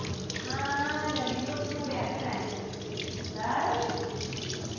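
Tap water running into a stainless steel sink and splashing over a yellow melon as hands rub it clean under the stream.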